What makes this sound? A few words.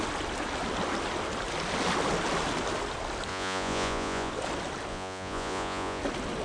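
lake water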